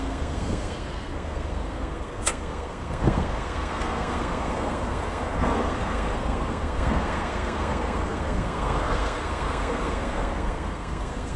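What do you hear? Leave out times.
Steady road-traffic noise with low wind rumble on an action camera's microphone while riding a bicycle.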